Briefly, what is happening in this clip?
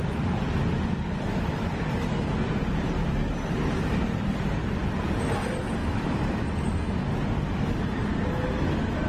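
Steady, loud street traffic noise from the road just outside.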